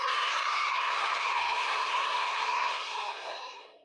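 A group of children cheering together, many voices in one long held shout that sinks slightly in pitch and fades out near the end.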